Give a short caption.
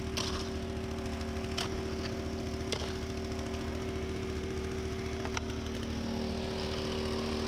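Small engine of a trommel's water pump running steadily, with stones knocking and clattering irregularly as gravel tumbles through the trommel.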